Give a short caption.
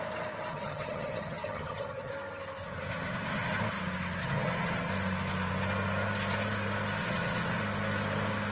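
Case IH tractor's diesel engine running steadily at working revs.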